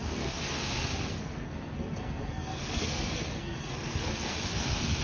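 Concrete pump pipeline discharging wet concrete onto a slab: the mix comes out of the pipe in rushing swells about every two seconds, over a steady low rumble.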